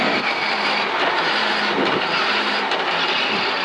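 Rally car's engine running at a steady pitch, heard from inside the cabin under a loud, even rush of road and tyre noise.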